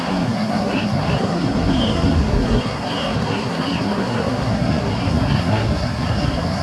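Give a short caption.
Airbus A320 jet engines idling while the airliner holds on the runway: a steady low hum with wind rumble on the microphone. Short high chirps repeat throughout.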